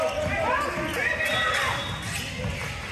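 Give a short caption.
Basketball game on a hardwood gym floor: a ball bouncing repeatedly as it is dribbled, with players shouting and calling out over scattered thuds of play.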